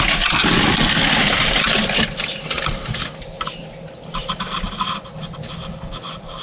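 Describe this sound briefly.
Cardboard boxes and plastic bags rustling.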